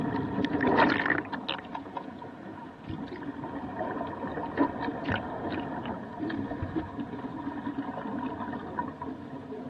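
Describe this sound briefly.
Small splashes of water against the camera at the surface.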